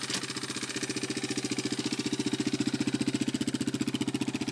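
Honda Fat Cat TR200's single-cylinder four-stroke engine idling steadily with an even, fast pulsing beat, a little louder in the middle. The owner says the valves chatter and the worn piston rings make it burn oil.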